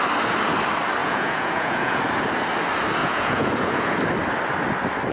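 Jet engine noise from a Boeing 787-8 Dreamliner touching down and rolling out on the runway: a steady, loud rush that eases a little near the end.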